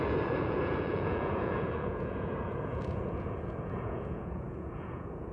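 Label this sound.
jet airliner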